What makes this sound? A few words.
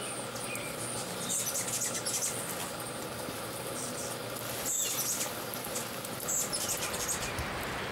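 hummingbird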